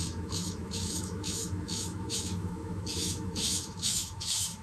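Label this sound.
straight razor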